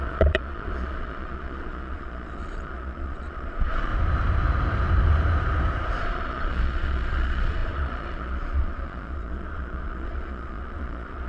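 Wind rushing and buffeting over the microphone of a paraglider pilot climbing on a winch tow, with a short click about half a second in and a stronger gust from about three and a half seconds in.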